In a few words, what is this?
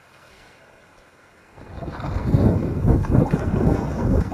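kayak paddling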